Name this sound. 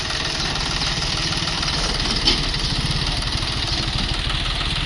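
tractor engine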